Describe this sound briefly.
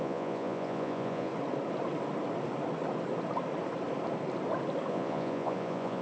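Small, fast-flowing stream rushing steadily through a shallow, rippling channel: a continuous burble with scattered small splashes.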